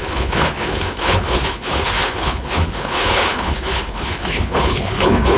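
Serrated bread knife sawing through the crust of a loaf on a wooden cutting board, in repeated back-and-forth strokes.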